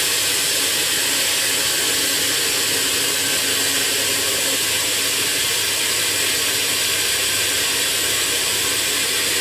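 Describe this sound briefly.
Locally assembled band sawmill running, its blade steadily sawing lengthwise through a hardwood beam: continuous machine noise with a high hiss.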